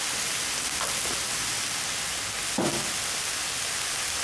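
Salmon cubes and vegetables sizzling in a hot wok, a steady frying hiss, with one short sharp sound a little under three seconds in.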